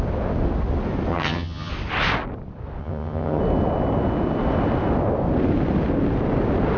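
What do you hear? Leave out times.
Wind rushing over a skydiver's action-camera microphone during the descent under an open parachute canopy.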